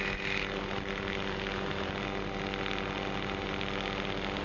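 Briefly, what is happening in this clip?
Helicopter engine and rotor running steadily in flight: a loud drone of several steady tones under rushing wind on the microphone.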